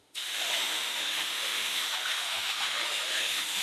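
Water poured from a bucket in a steady stream, splashing onto a compost pile; the pour starts about a third of a second in.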